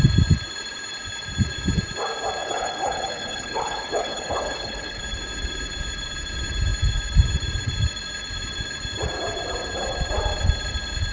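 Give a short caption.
Electric warning bell of a railway level crossing ringing continuously, a steady high metallic ring.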